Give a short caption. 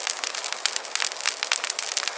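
Wood campfire crackling: a dense, irregular run of sharp crackles over a soft hiss.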